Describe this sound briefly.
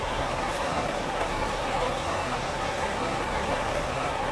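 Large emergency vehicle engine idling steadily, a continuous low mechanical hum with no change in speed.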